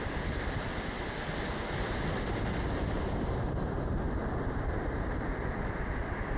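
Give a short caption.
Ocean surf breaking and washing up a sandy beach, a steady rushing wash that swells and eases with the waves, with wind buffeting the microphone.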